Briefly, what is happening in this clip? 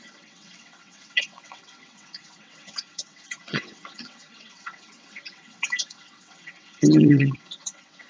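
Small scattered clicks and ticks of fingers handling thread and a paper clip while wrapping the thread around the clip, over a faint steady hum.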